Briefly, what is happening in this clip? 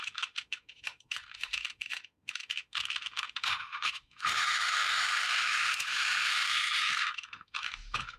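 Plastic toy crane train handled in the hands: quick plastic clicks and rattles.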